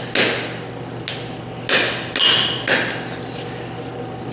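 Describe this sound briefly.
Hammer blows driving the wedge into the eye of a new hammer handle.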